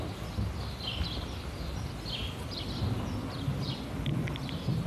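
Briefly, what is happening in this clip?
Hoofbeats of a ridden horse cantering on the sand footing of an indoor arena: a run of dull, muffled thuds. Small birds chirp high above it.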